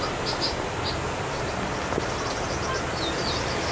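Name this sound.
bird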